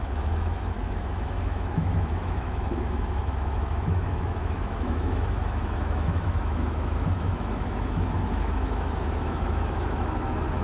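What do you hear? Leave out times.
Diesel engines of New Holland farm tractors running at low speed as they drive slowly past, a steady, loud, low engine sound.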